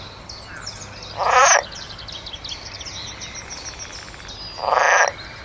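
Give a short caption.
Green frogs (water frogs) calling.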